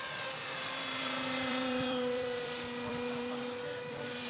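Electric motor and pusher propeller of a small RC canard model plane in flight: a steady whine with a lower drone beneath it, getting louder about two seconds in as the plane passes.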